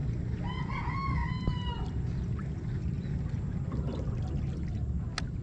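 A rooster crowing once, a single call lasting about a second and a half. A single sharp click follows near the end.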